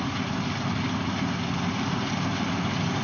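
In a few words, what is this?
combine harvester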